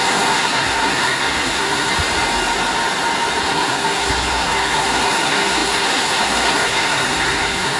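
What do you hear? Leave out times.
Cooling fans of rack-mounted enterprise network and server gear running steadily: a constant rush of air with a steady high whine on top.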